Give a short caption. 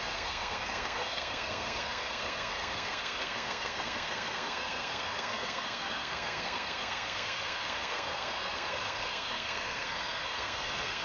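Long freight train of open-top hopper cars rolling past at speed: steady rumble of steel wheels on the rails, with faint high steady tones over it.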